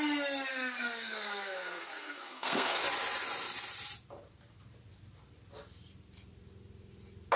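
A router in a router table spinning down after being switched off, its whine falling steadily in pitch. This is followed by a loud hiss lasting about a second and a half that cuts off suddenly. Near the end come a quick run of sharp taps as the workpiece is handled.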